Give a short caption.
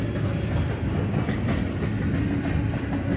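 Freight cars of a Union Pacific manifest train rolling steadily past: a continuous rumble of steel wheels on the rails, with clicking and clacking as the wheels cross rail joints.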